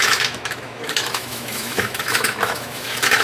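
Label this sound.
snack mix pouring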